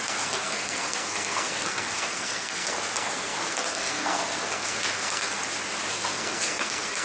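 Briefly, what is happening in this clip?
Heavy rain falling.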